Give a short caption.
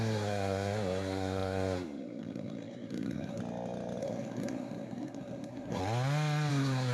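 52cc two-stroke chainsaw with a 22-inch bar at full throttle, cutting through a large log, its engine pitch wavering under load.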